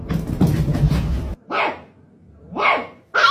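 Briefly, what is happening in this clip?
Dogs barking.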